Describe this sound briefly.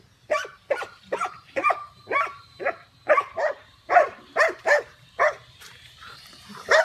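Dogs barking at a quadcopter drone overhead.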